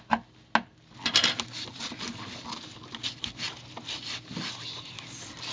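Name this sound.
scraping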